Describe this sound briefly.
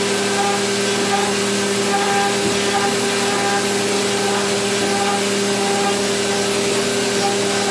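A Haas CNC mill running.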